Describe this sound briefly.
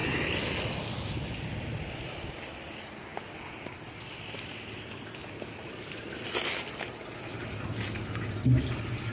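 Water trickling and dripping into a sinkhole cavity, fed by a garden hose.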